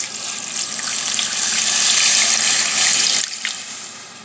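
Water poured from a glass jug into a stainless steel pot over raw chicken pieces, splashing steadily and swelling louder before cutting off about three and a half seconds in, followed by one short last trickle.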